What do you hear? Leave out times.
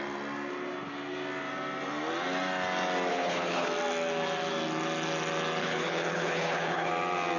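Radio-controlled Gee Bee model airplane in flight, its engine and propeller droning steadily while the pitch rises and falls.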